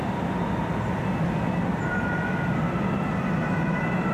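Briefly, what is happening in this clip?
Siemens Vectron electric locomotive running across a rail bridge: a steady rolling rumble with a high, steady whine and its overtones.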